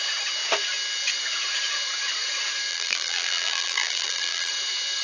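A few faint, scattered metallic clicks from a clamp-type valve spring compressor and the valve keepers being lifted out with a magnet while an aluminium cylinder head's valves are dismantled, over a steady hiss.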